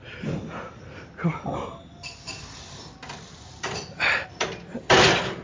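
Straining grunts and hard breaths through a heavy Smith machine bench press rep, with light metallic clinks from the loaded bar and weight plates. A loud forceful breath comes about four and a half seconds in.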